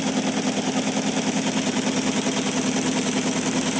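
Teletype Model 33 ASR paper tape punch running as it punches the long leader at the end of the tape: a rapid, even mechanical clatter over the steady hum of the machine's motor.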